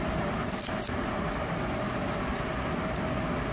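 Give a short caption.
LEGO Technic plastic parts clicking as they are handled and pressed together: scattered sharp clicks, some in quick clusters, over a steady background hiss.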